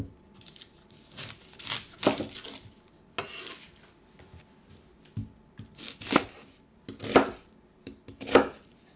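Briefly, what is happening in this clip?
Kitchen knife chopping pumpkin and onion on a wooden chopping board.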